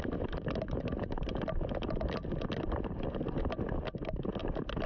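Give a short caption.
Heavy rain falling, a dense continuous crackle of drops striking close to the microphone, with footsteps on wet grass and gravel underneath.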